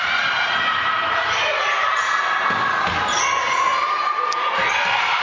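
A basketball bouncing on a hardwood gym floor during live play, with repeated thuds, and sneakers squeaking as players cut and jostle under the basket. A steady background of voices from players, bench and spectators carries on throughout.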